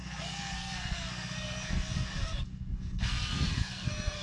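Cordless drill spinning a wire wheel brush against rusty steel on an old Ferguson potato ridger: a motor whine that sags in pitch under load, with scraping rattle as the brush bites the rust. The sound breaks off briefly about two and a half seconds in, then the whine starts again higher and falls back as the brush goes back on the metal.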